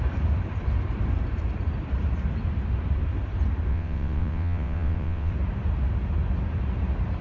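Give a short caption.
Wind buffeting the microphone outdoors: a steady, uneven low rumble that carries on throughout.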